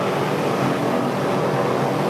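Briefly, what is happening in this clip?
Small helicopter hovering in place, its rotor and engine making a loud, steady drone at an unchanging pitch.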